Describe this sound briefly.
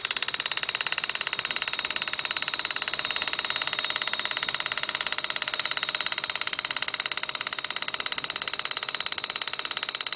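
Hengwang HWED30 pneumatic sampling drill rig running, its air-driven drill head hammering in rapid, even strokes that make a continuous loud rattle.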